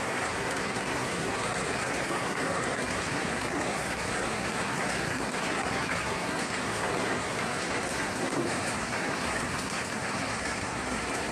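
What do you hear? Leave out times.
Heavy rain falling in a steady hiss, with scattered louder drops and taps.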